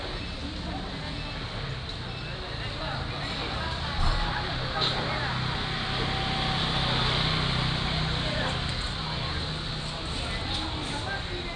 Zhongshan Rd., Hsiao Liouciou Island - Traditional Market
Traditional Market, Traffic Sound
Liuqiu Township, Pingtung County, Taiwan, 2 November 2014, 09:24